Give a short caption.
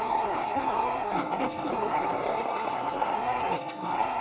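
Backhoe engine running steadily while the boom works the bucket, with a steady high whine that wavers slightly in pitch.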